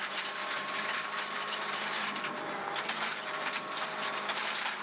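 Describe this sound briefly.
Rally car engine heard from inside the cabin, running hard on a gravel stage, its pitch stepping up and down with gear changes and throttle. Gravel hisses and stones click against the underbody throughout.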